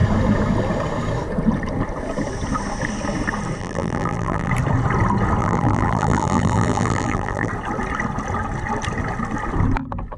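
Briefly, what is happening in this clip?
Scuba diver breathing through a regulator underwater.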